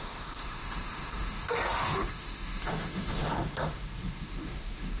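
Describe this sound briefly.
Hot oil sizzling steadily in a cast-iron skillet after frying chicken skins, with scattered knocks, scrapes and clinks of kitchenware.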